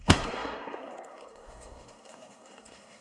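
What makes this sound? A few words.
shotgun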